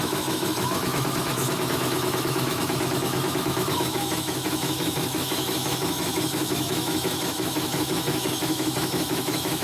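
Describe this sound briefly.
CNY portable embroidery machine stitching a test design, its needle going in a fast, even rhythm. It runs smoothly and steadily, which the technician calls normal after the repair for messy stitches and an erratic frame.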